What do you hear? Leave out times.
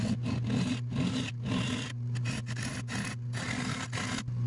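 Wood lathe running with a steady motor hum while a turning tool cuts and scrapes the inside of a spinning shoestring acacia crotch bowl, in long rasping stretches.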